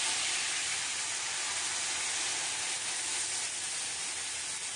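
Loud, steady hissing sizzle of water poured into a hot mustard-oil tempering of whole spices and red chilli in a kadhai, the water spitting and steaming on the hot oil and easing off slightly.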